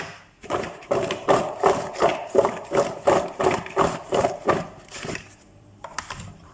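Pepper-seasoned potato and carrot chunks tossed in a plastic bowl, the pieces clattering against the bowl's sides in a steady rhythm of about three shakes a second, dying away about five seconds in.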